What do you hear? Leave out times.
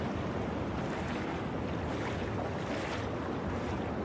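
Ocean surf breaking and washing up a sandy beach: a steady rushing of water.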